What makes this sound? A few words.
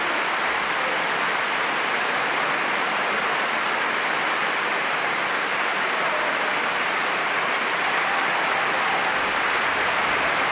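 audience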